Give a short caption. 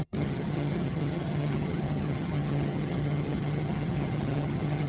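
Jet airliner cabin noise in flight.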